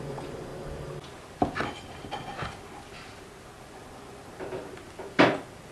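A steady low hum, cut off about a second in, then a few soft clicks and knocks of tableware being handled on a wooden tray, and one louder short knock about five seconds in.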